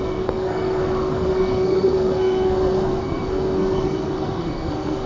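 Dual-head CO2 laser cutting machine running as its heads trace a cut in fabric: a steady machine hum with one constant tone over an even rushing noise.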